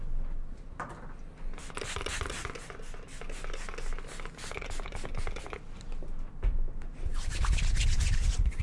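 Close rubbing and scratching on a fluffy microphone cover, standing in for hair being styled. It comes as two spells of quick scratchy strokes, the first from about a second in and the second near the end, with a low rumble from handling of the microphone.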